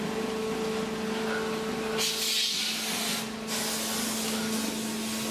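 Plastic injection moulding machine running with a steady hum, and a loud hiss that starts about two seconds in, breaks off briefly and then comes back.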